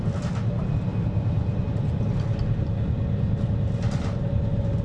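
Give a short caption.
Inside a Volvo B7R city bus on the move: the steady drone of its six-cylinder diesel and ZF automatic gearbox under road noise, with faint tones drifting slightly in pitch and scattered knocks and rattles from the body.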